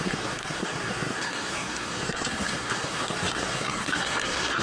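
Jack Russell terrier's paws crunching through snow as it runs, a quick irregular patter that grows louder, with the sharpest crunches near the end.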